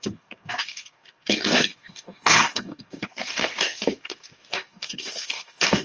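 Gloved hands handling cardboard trading-card boxes and their packaging: a run of irregular rustles, scrapes and light knocks.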